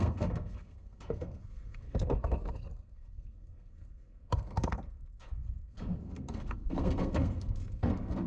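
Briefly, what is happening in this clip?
Large rough stones being unloaded by hand from a pickup truck bed: irregular heavy thuds and stony clacks as rocks land on a stone pile and knock against each other and the truck's metal bed.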